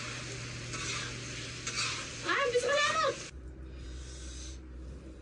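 Food sizzling in a cooking pot, with a utensil stirring and scraping about once a second. A short high call cuts across about two seconds in, and the sizzling gives way to a quieter, different background about three seconds in.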